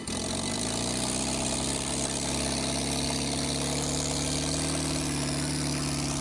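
Lada inline-four engine running with a piece cut out of its flywheel, severely unbalanced and shaking violently. The revs rise slightly about half a second in, then hold steady.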